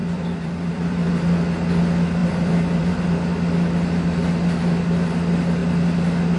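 A steady low hum over a faint, even hiss of room noise.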